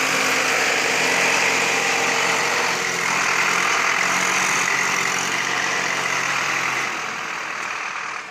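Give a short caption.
Tractor diesel engines working hard under load as a four-wheel-drive Zetor strains to tow a bogged-down Ursus tractor and trailer out of mud.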